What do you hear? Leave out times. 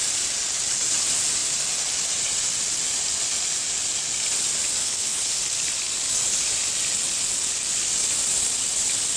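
Pieces of spotted snakehead fish frying in hot cooking oil in a large metal wok.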